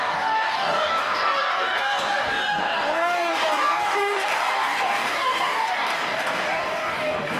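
Basketball game sounds in a school gymnasium: spectators' chatter and players' voices echoing in the hall, with a few raised shouts about three seconds in and a basketball bouncing on the hardwood floor.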